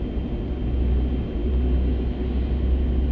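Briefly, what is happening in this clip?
Airbus A380 flight-deck ambience while taxiing.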